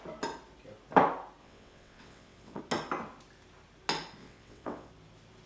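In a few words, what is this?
potato masher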